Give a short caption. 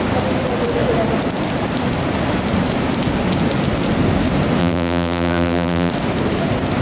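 Steady rushing of a muddy flash-flood torrent, mixed with falling rain.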